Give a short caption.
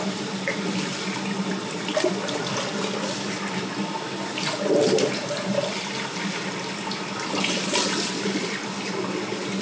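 Bathroom sink tap running steadily.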